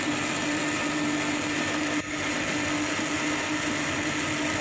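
Electric countertop blender running steadily, churning a liquid tamarind-and-plum mixture in its glass jar, a steady motor hum with a brief dip about two seconds in.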